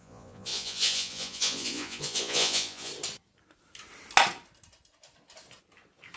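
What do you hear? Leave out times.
Dry dog kibble poured into a dog bowl.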